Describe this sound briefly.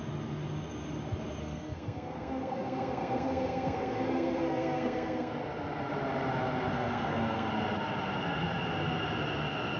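Bangalore Namma Metro train pulling into the station: its electric drive whines in several tones that fall in pitch as it slows, over the rumble and squeal of steel wheels on the rails.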